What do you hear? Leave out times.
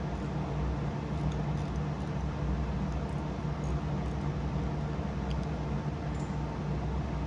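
Steady mechanical hum with an even rushing noise, as of a running fan, with a few faint light clicks now and then.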